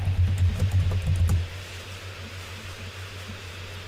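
Typing on a computer keyboard: a quick run of key presses for about a second and a half, then they stop and only a faint low steady hum remains.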